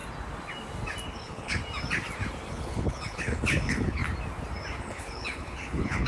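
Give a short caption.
Wild birds calling in the countryside.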